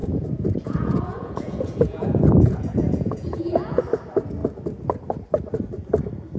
Soundscapes > Urban
Teufelsberg hollow frame
knocking my knuckles on the frame of one of the Teufelsberg domes in a rhythmic manner
dome, germany, hollow, knock, knocking, knuckles